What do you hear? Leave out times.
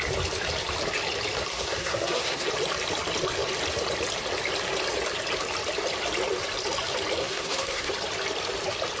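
Water steadily splashing and trickling into a koi pond from its filter return and small waterfall.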